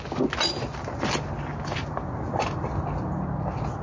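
A few footsteps and light knocks, spaced out over the first three seconds, over a faint low steady hum.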